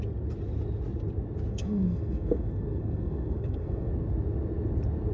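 Car engine idling, heard as a steady low rumble inside the cabin, with a few faint clicks of eating.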